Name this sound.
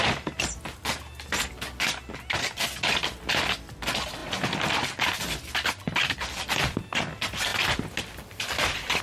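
paper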